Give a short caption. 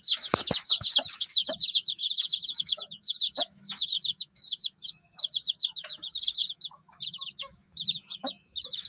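Chicks peeping: continuous quick runs of short, high-pitched cheeps, with a few scattered knocks among them.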